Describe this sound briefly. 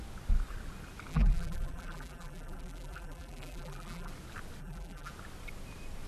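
Wilderness Systems Pungo 140 kayak being paddled: irregular splashes of paddle strokes and water lapping against the hull.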